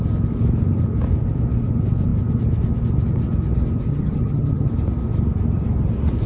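Ginger tabby cat purring steadily while fingers scratch the fur of its cheek, a low even rumble with a soft rubbing of fur.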